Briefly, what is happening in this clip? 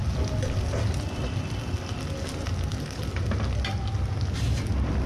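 Chicken frying and sizzling in a metal wok over a firewood fire.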